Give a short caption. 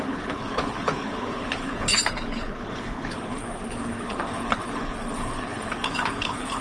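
Workshop machinery humming with a few sharp metal clinks.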